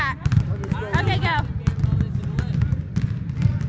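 Basketballs bouncing on a hardwood gym floor: repeated, irregular sharp thuds echoing in a large gym, with voices calling out twice in the first second and a half.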